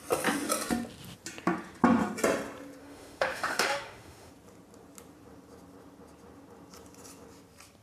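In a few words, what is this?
kitchen utensils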